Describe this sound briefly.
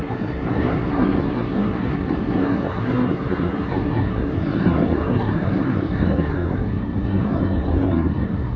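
Jet engines of an Alaska Airlines airliner climbing out after takeoff: a loud, steady, deep rumble.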